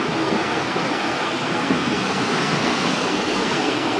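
Steady, even outdoor hiss with no distinct events.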